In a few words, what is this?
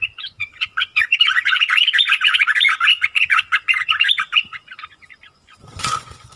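bulbul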